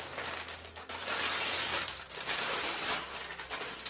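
A gift being unwrapped by hand: wrapping paper tearing and crumpling, then the plastic bag around the item inside crinkling. The rustling grows louder about a second in.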